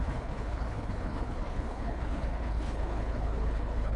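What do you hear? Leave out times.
Büssing DE 74 double-decker bus with its Büssing U10 underfloor diesel engine.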